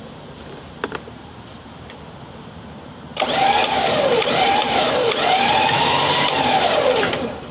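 Electric trailer winch starting up about three seconds in and pulling a 1956 VW single cab truck up onto the trailer, its motor whine swinging up and down in pitch as the load on the cable changes. It stops briefly near the end and starts again.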